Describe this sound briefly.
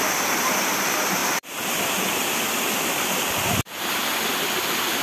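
Steady rush of flowing water from a stream and waterfall.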